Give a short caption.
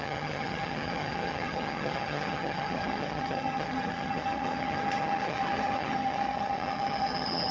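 NJ Transit push-pull commuter train with an ALP-46A electric locomotive running along the station platform, growing louder with a steady whine, probably from the locomotive's traction motors.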